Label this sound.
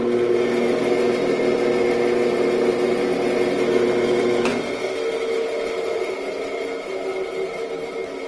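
band saw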